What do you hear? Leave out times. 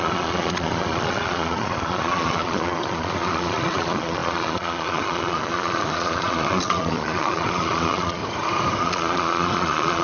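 Electric dirt bike riding across wet grass, its motor whining steadily over tyre and wind noise on the microphone.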